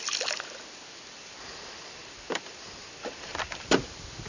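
A few sharp knocks and clicks over a quiet background, coming closer together toward the end, the loudest about four seconds in.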